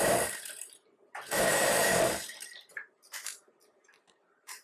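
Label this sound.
sewing machine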